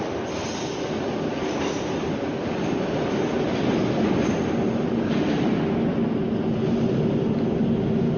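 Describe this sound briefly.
Moscow metro 81-717/714 ('Nomernoy') train pulling out of the station.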